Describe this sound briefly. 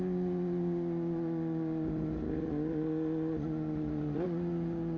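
Yamaha YZF-R6 inline-four engine with an SC Project exhaust, under way and heard from the rider's seat. The revs climb and drop again and again through gear changes.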